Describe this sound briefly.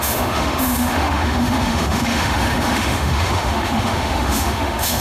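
Indian Railways express train passing at speed: a steady rush and rumble of its coaches' wheels on the rails, with clacks over the rail joints.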